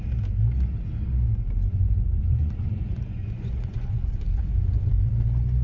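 Fox-body Ford Mustang's engine running under way, a steady low rumble heard inside the cabin, with small rises and dips in pitch and level as the car drives on.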